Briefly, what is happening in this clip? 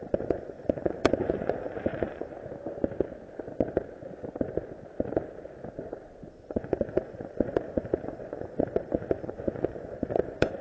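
New Year fireworks going off from many directions at once: a dense, continuous barrage of pops, crackles and bangs.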